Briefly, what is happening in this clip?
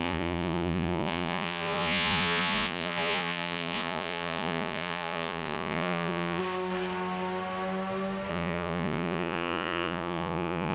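Two cars launching from a drag strip start line and accelerating hard down the quarter mile. Their engines climb in pitch and drop back at each upshift, several times over the run.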